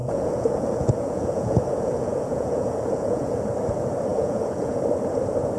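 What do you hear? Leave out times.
Storm runoff gushing and churning into a swollen creek.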